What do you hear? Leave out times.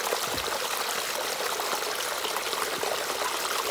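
Small woodland stream running and splashing over a little cascade of sticks and leaf litter: a steady hiss of moving water.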